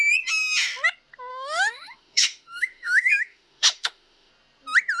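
Alexandrine parakeet calling and chattering: a quick run of short whistles and squawks, their pitch sweeping up and down, with a brief pause about three and a half seconds in.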